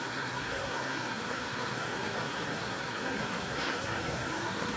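A steady mechanical hum with an even hiss of noise and no distinct events, like a fan or engine running.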